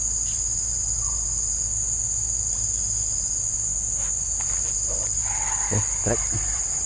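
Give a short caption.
Dense chorus of forest insects, a steady, unbroken high-pitched buzzing, with a few faint clicks scattered through it.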